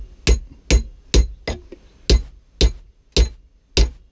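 A steady series of about nine hammer blows, roughly two a second and slowing slightly, each a sharp knock with a short metallic ring. The blows drive a glued wooden wedge into the top of a new ash haft to lock the rounding hammer's head on.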